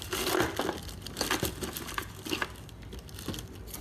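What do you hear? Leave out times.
Handling noise from a charger circuit board being moved and fitted on a paper-covered bench: rustling and crinkling with a handful of sharp clicks.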